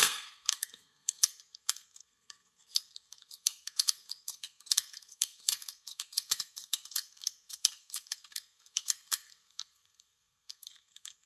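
Rapid small metallic clicks and rattles from an open American Lock 1100 padlock being handled, its brass body and steel shackle knocking as it is turned over. A louder cluster comes right at the start; the clicking thins to a few scattered ticks for the last couple of seconds.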